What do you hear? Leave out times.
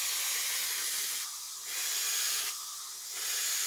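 Vacuum cleaner running.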